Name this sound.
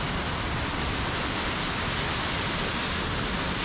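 waterfall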